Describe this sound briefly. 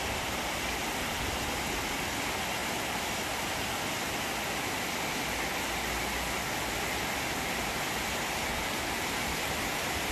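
Steady heavy rain falling on leafy trees and corrugated metal sheeting, an even hiss with no separate drops or breaks.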